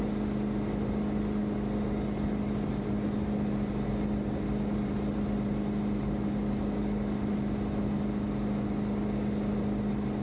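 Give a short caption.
Oldsmobile 455 big-block V8 of a jet boat running under way.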